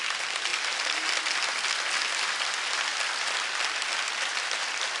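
Congregation applauding steadily, the clapping fading away near the end.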